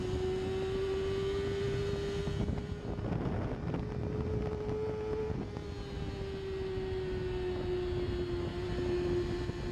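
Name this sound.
motorcycle engine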